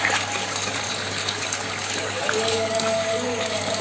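Water running and splashing in a glass fish tank, churned by a hand moving through it, over a steady low hum.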